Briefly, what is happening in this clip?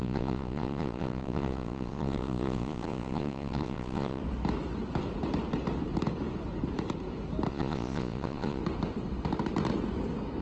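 Fireworks display going off.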